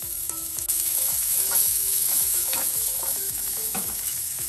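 Onion, capsicum and peas sizzling in hot oil in a nonstick frying pan while being stirred, with irregular scrapes and taps of the utensil against the pan.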